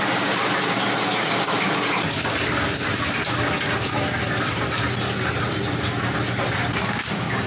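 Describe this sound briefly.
Chicken karaage sizzling as it deep-fries in oil, over a steady low hum.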